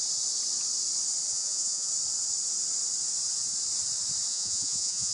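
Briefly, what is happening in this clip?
Steady, high-pitched insect chorus that drones without a break.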